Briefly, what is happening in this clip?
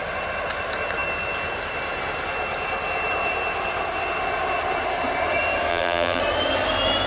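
WDP4D diesel locomotive passing close by, its EMD two-stroke engine rumbling under a high-pitched whine.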